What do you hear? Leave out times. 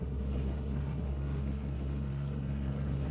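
Backhoe loader's diesel engine running steadily at a low, even pitch.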